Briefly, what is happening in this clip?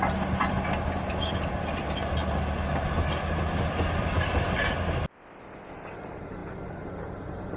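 Diesel engine of heavy earthmoving machinery running steadily, with scattered sharp metallic clanks.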